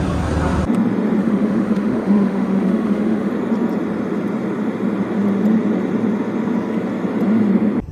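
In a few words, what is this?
car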